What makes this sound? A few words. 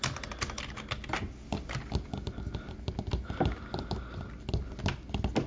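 computer keyboard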